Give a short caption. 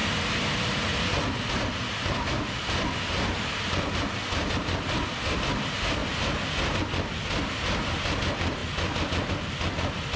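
Jet funny car's jet engine running, a loud continuous roar that rises and eases several times before settling into a steady roar.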